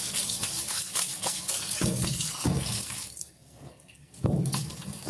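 Kitchen tap running and splashing onto pork pieces being rinsed in a plastic colander in a steel sink, with a couple of low thuds about two seconds in. The water sound drops away briefly, then comes back suddenly and loudly about four and a half seconds in.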